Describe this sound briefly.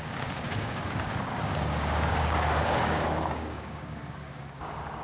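Toyota Tacoma pickup truck driving past.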